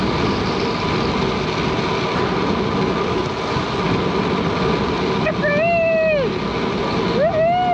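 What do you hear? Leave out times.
Strong wind noise on the camera's microphone during a fast bicycle descent.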